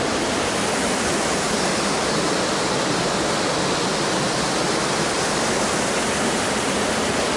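Steady rush of a mountain gorge stream tumbling over rocks and small waterfalls, an even hiss with no breaks.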